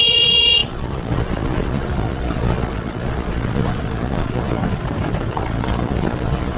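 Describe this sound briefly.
Wind on the microphone and riding noise from a moving electric bike.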